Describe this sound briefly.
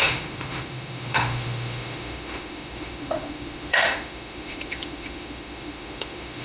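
Kitchen handling sounds: a few scattered knocks and clinks of utensils and bowl.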